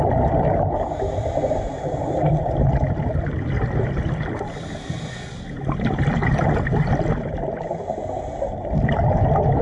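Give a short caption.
Scuba diver breathing underwater through a regulator.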